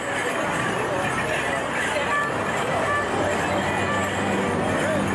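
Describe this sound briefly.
Live folk tune played for Morris dancing, with short held notes, over crowd chatter and street noise.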